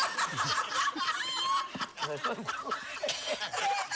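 Hearty laughter from several people at once, in choppy, overlapping bursts.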